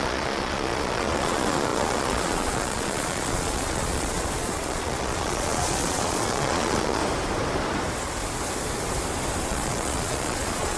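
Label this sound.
ocean waves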